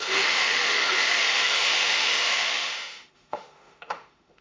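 Countertop blender running for about three seconds, blending ice with pisco, syrup, lime juice and egg white into a froth, then cutting off. Two short knocks follow.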